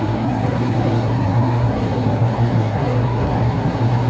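Steady low hum over a faint even hiss: room tone, with no distinct sound event.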